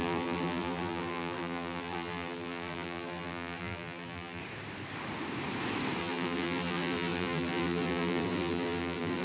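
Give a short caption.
Heavy surf of a rough sea breaking on the beach: a continuous rush of churning water that eases slightly.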